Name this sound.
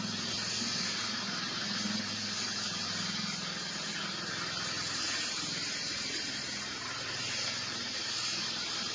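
engine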